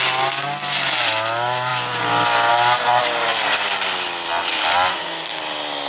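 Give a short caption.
Husqvarna 226R brushcutter's two-stroke engine running at high revs while cutting dense tall grass, its pitch rising and falling as the load comes and goes.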